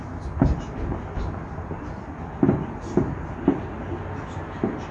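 Distant fireworks bursting: about six booms at uneven intervals over a steady low background rumble.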